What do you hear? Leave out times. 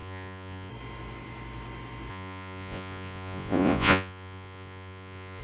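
Wooden cabinet door with a push-button latch.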